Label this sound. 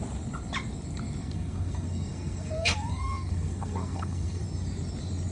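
monkey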